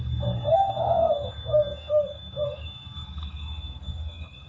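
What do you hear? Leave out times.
Spotted dove (tekukur) cooing.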